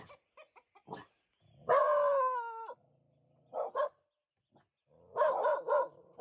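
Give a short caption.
Dogs barking in short bursts.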